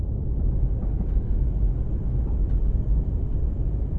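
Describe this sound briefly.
Steady low rumble of a passenger train carriage running along the track, heard from inside the carriage.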